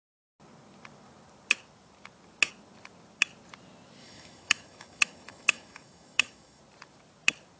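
Butane utility lighter's piezo igniter clicking as its trigger is pulled over and over: about eight sharp snaps at irregular intervals, with fainter clicks between them. The lighter is failing to light.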